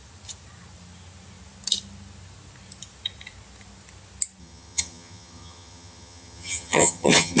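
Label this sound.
phone parts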